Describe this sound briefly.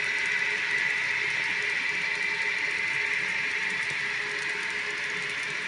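N scale model freight train rolling past close by: a steady high rolling hiss from the cars' wheels on the track, laced with rapid fine clicks.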